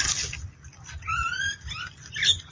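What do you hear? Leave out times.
Rabbits chewing and nibbling fresh-cut green fodder, with short bird chirps and quick rising calls scattered over it.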